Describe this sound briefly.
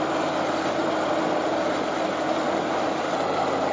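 CLAAS Crop Tiger 30 tracked combine harvester running steadily while it harvests rice: an even, unchanging engine and machinery drone.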